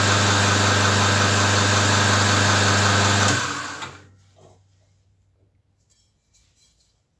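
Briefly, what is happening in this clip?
Electric belt grinder running, its abrasive belt grinding a forged leaf-spring-steel spear blade: a loud grinding noise over a steady motor hum, swelling and easing several times as the blade is pressed on and lifted off.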